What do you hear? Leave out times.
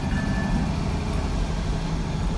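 Freight locomotive horn sounding for a grade crossing.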